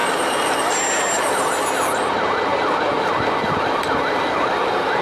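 A siren in a fast yelp, its pitch sweeping down and back up about three times a second, over a steady mechanical din. A faint high whine stops about two seconds in.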